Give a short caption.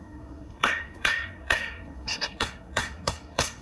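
Wooden baton knocking on the back of a blade to split a small stick on a stump chopping block.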